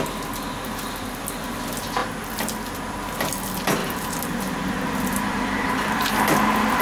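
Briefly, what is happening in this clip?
Hands squishing and kneading bone-in beef short ribs in a wet flour coating in a stainless steel bowl, with scattered sharp clicks against the bowl.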